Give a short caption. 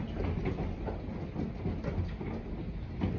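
Heavy storm rain beating on a window pane.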